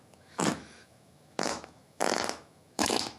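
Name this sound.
fart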